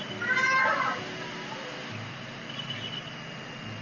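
A short, high-pitched animal call that rises and falls, about half a second in, then a fainter, shorter call near the three-second mark, over low room hiss.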